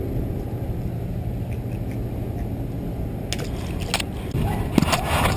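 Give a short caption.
A clear plastic tackle box being handled on a wooden dock: a few sharp plastic clicks and knocks.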